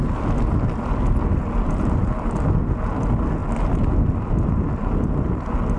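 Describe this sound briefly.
Steady wind noise on the microphone of a handlebar camera, over the low rumble of mountain bike tyres rolling on broken, patched asphalt.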